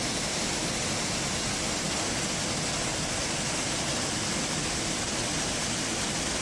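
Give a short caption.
Waterfall plunging into a deep pool: a steady, unbroken rush of falling water.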